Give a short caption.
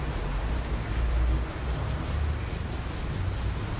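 Stainless steel massage plate scraping over the skin of the shin and calf in short, rapidly repeated strokes: a dry rubbing scrape, the sound of Graston-style self-massage.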